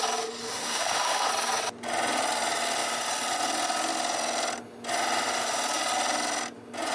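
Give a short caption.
A turning tool cutting a spinning wood blank on a lathe: a steady shearing hiss broken by a few short pauses as the tool leaves the wood.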